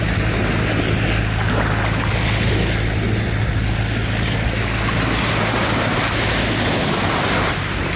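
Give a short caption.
Ocean surf breaking on a beach.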